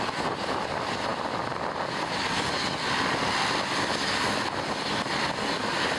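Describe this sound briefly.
ShinMaywa US-2 flying boat's four turboprop engines running as it taxis on the water, a steady propeller drone. A low propeller tone stands out more in the later part.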